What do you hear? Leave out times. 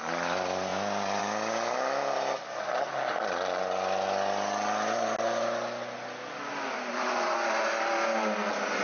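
Hillclimb race cars, a Volkswagen Golf Mk4 and a BMW E36, accelerating hard uphill at full throttle. The engine note climbs through the gears and drops at each shift.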